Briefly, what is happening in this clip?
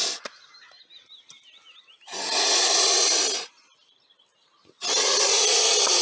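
Mute swan hissing as a threat display.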